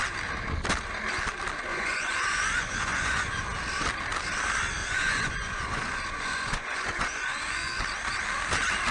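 Onboard sound of a radio-controlled offroad buggy racing: a high whine from its motor and drivetrain that rises and falls in pitch as it speeds up and slows for the turns, over a low rumble from the chassis on the track.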